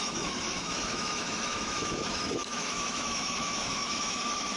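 Electric drive motors of a kids' ride-on car running at 30% PWM from a 14.4 V drill battery, with a steady high whine, over the rolling noise of its plastic wheels on tarmac. A sharp click about two seconds in.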